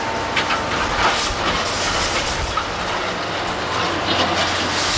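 Heavy diesel construction machinery running steadily, with repeated metallic clanks and rattles over the engine sound. A steady high whine stops about a second in.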